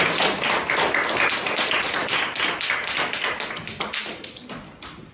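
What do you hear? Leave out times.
A small audience applauding, with separate hand claps audible.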